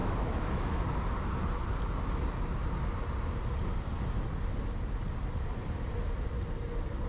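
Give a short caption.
Wind rushing over an action camera's microphone on a bicycle speeding downhill, mixed with steady road and traffic noise.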